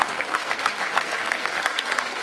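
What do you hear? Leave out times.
Audience applauding: many hands clapping in a dense, steady crackle, holding at an even level.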